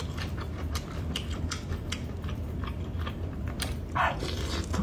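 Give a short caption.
Close-miked chewing of glazed braised large intestine: a run of wet, sticky clicks and smacks, with a few longer, louder sucking mouth sounds.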